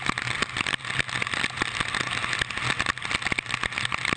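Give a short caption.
A car driving steadily in heavy tropical-storm rain, heard from a camera mounted on its hood: a constant rush of wind, tyre spray and rain, with a low engine hum underneath and many small rain ticks against the camera.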